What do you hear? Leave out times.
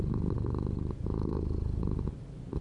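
Domestic cat purring close up in a slow, even rhythm.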